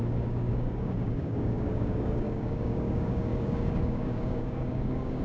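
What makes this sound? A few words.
motorcycle engine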